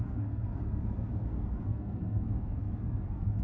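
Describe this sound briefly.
Car driving: a steady low rumble of engine and road noise, swelling slightly now and then.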